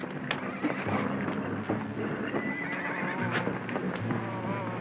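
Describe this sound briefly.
Animal cries.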